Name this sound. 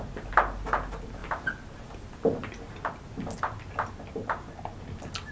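chewing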